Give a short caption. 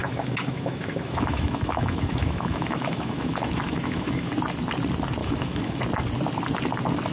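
Rice boiling in an aluminium pot on a wood fire.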